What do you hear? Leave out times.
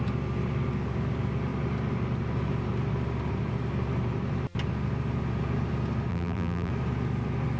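Deutz-Fahr Agrotron MK3 150 tractor's six-cylinder 7.1-litre Deutz diesel engine running steadily while pushing a front snowplow through snow, heard from on board.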